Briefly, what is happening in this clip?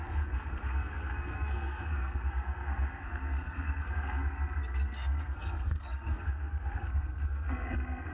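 Onboard sound from a battery-electric Power Racing Series kart on the move: wind buffeting the microphone over a steady motor and drivetrain whine.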